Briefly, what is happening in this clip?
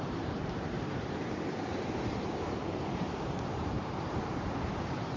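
Ocean surf washing up on a sandy beach, a steady rush of waves, with wind on the microphone.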